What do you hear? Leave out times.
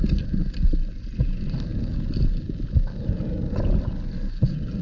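Muffled underwater sound of a scuba diver's breathing through a regulator.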